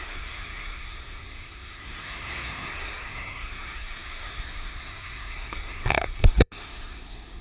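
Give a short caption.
Small waves washing up onto a sandy beach.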